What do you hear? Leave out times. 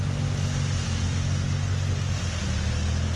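Side-by-side UTV engine running at steady revs.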